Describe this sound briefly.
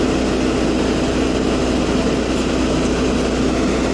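A steady mechanical hum.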